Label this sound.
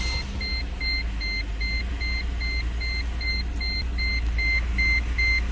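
car engine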